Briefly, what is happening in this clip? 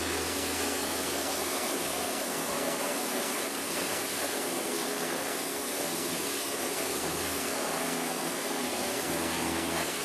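Kärcher K2 electric pressure washer running steadily, its pump motor humming under the loud hiss of the dirt blaster lance's water jet as it blasts caked grass off the underside of a metal lawnmower deck.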